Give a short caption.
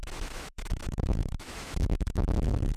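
Hurricane-force wind and driving rain.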